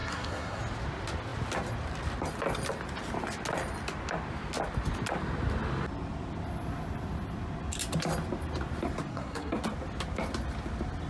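Cat clawing a sisal-rope scratching post: two runs of short, irregular scratching strokes with a pause between them.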